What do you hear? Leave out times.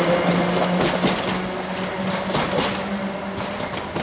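1938 Tube stock electric train passing and pulling away along the track, with wheels clicking and knocking over the rails and a steady hum, fading as it recedes.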